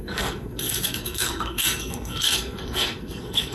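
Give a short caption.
Crunchy Flamin' Hot Cheetos being taken from their crinkly snack bag and chewed: a run of short crackling crunches.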